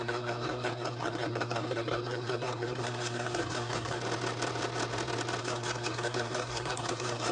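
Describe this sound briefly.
Benchtop drill press running with a steady motor hum as its bit drills handle-pin holes through a leaf-spring steel knife blank.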